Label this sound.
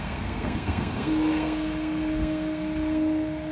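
ship horn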